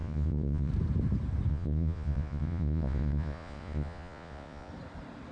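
Wind buffeting the microphone outdoors: irregular low rumbling gusts, strongest over the first few seconds, then easing to a faint low rumble.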